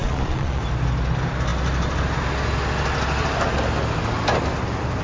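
Freight train rolling slowly past: a steady low rumble of the cars on the rails, with a couple of sharp clanks, one right at the start and one about four and a half seconds in.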